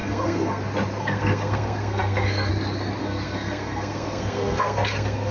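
Concrete mixer pump running, a steady low engine hum, with scattered clatters and knocks on top.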